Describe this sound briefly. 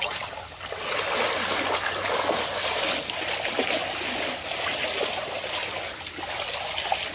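Muddy pond water sloshing and swishing steadily as someone wades through it and churns it up by hand, with small splashes.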